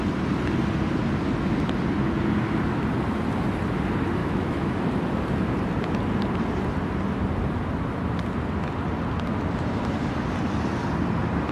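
Steady roar of storm wind and rain, with a few faint ticks scattered through it.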